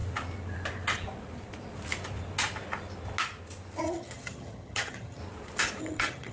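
A kitchen knife chopping chilies on a plastic cutting board: irregular sharp taps of the blade hitting the board, about one or two a second.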